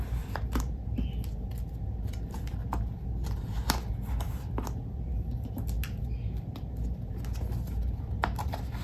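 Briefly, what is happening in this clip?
Photocards being slid in and out of the clear plastic pockets of a binder page: scattered light scrapes, rustles and small taps of card against plastic film, over a steady low hum.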